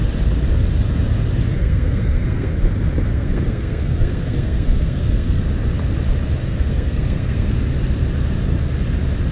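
Steady low rumble of wind buffeting an action camera's microphone, with a few faint soft taps.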